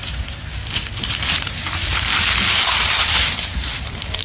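Plastic packaging crinkling and rustling as it is handled, swelling into a louder rustle about two and a half seconds in.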